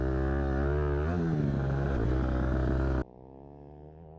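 Dirt bike engine running loudly under throttle, its pitch rising and falling as the rider works the throttle. About three seconds in the sound drops suddenly to a quieter engine running on.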